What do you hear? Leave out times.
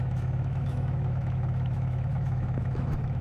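Boat engine running steadily.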